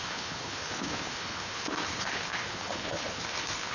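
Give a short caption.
Hot oil sizzling steadily in a frying pan of methi vadas, with a few sharp clicks of a steel slotted spoon against the pan and the steel plate as the vadas are lifted out.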